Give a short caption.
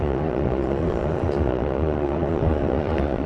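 Subway train running through a tunnel, heard from inside the car: a steady rumble of wheels on rails with a steady whine over it and a few faint clicks.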